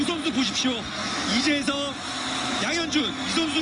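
Stadium crowd cheering in a televised football match, celebrating a just-scored free-kick goal, with a commentator's voice over the steady roar.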